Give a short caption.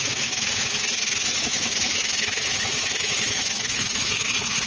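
Steel wire brush scrubbing rust off the steel blade of an old handsaw.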